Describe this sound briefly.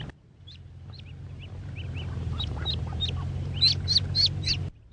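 A flock of ducklings peeping.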